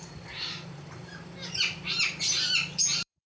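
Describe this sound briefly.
Parrot calling.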